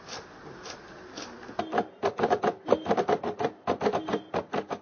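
Manual Braille writer (brailler) being typed on: its metal keys and embossing mechanism give sharp, irregular clacks, a few spaced strokes at first, then a rapid run of keystrokes from about two seconds in.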